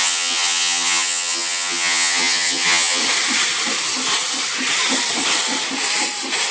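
Narrow-gauge steam locomotive Las49 pulling out, with loud steam hissing out around its cylinders and an even beat of exhaust chuffs beneath the hiss.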